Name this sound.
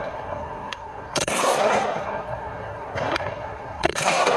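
rifle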